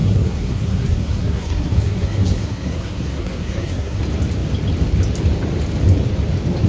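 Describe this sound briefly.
Thunder rumbling continuously and low over steady, heavy rain.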